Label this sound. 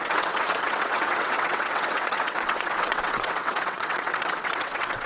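applause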